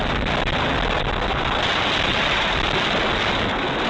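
Loud, steady rushing noise of a car running off the road across the dirt shoulder and into a field, picked up by a dashcam microphone.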